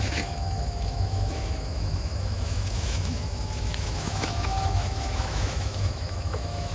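Outdoor ambience: a steady high insect drone over a low rumble, with a few faint soft clicks.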